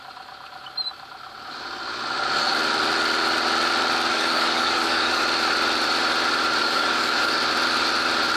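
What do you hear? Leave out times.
Zenair CH-300 light aircraft's piston engine and propeller, heard inside the cockpit. It runs at low power.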